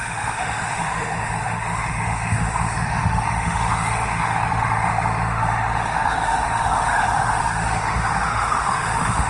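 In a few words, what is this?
tractor engine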